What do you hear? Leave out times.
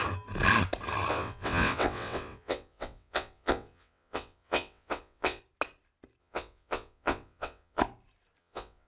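Hand carving tool cutting wood in repeated short strokes.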